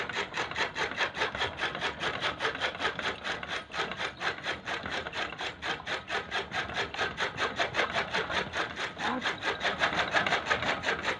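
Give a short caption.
Bullock-driven chaff cutter chopping fodder, its blades slicing through stalks in a fast, even run of rasping strokes.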